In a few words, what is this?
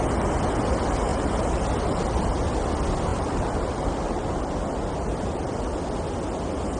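wind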